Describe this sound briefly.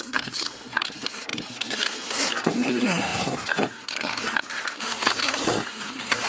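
Wooden sledge running fast down a snowy slope: a steady rushing scrape of the runners over crusted snow.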